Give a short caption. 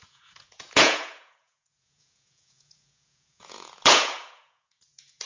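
Glitter-filled balloons popped with scissors.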